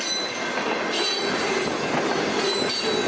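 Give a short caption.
Covered hopper cars of a freight train rolling past close by: a steady rumble of steel wheels on rail, with irregular clicks and knocks and a thin, high, steady squeal from the wheels.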